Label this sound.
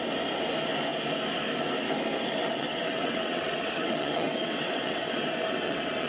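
blowtorch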